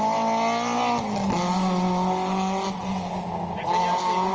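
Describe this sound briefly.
Rally car engine running hard along the stage, its revs climbing and falling through gear changes and lifts, with several sudden drops in pitch.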